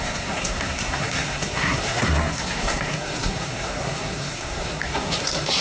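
Mini piglet moving about on a hard floor: light scattered clicks and wet mouth smacking as it noses the floor, with one dull thump a little over one and a half seconds in.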